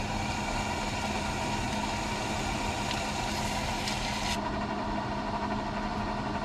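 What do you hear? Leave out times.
Chicken breast sizzling in a frying pan.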